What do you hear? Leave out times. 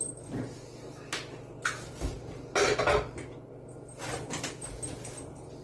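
Metal and plastic parts of a chicken plucker clinking, knocking and rattling as they are fitted together by hand.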